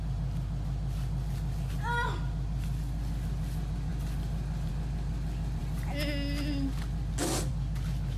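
A steady low mechanical hum, like a running motor or engine. Over it come a few brief faint voice sounds and two short hissy bursts near the end.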